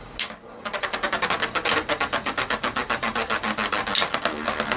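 Two spinning Beyblade tops, Tornado Pegasus and Tornado Lacerta, clattering against each other in a plastic stadium. There is a sharp clack just after the start, then a fast, steady run of clicks many times a second, with louder hits about two and four seconds in.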